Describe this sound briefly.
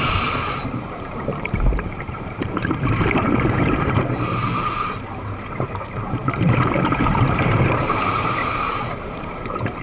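Scuba diver breathing underwater through a regulator, heard through the camera's underwater housing.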